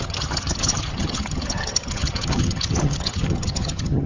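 Wind rumbling on the microphone over rapid, irregular clicking and rattling from a baitcasting fishing reel and tackle as a catfish is fought from a kayak.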